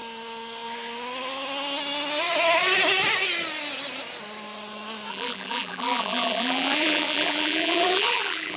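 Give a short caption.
Traxxas T-Maxx nitro RC monster truck's small two-stroke glow-fuel engine revving up and falling back several times, returning to a steady idle between runs.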